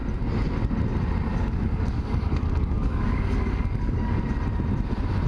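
Yamaha Super Ténéré 1200 parallel-twin motorcycle engine running on the road, under a steady, heavy wind rumble on the camera microphone. A faint engine tone lifts slightly about halfway through.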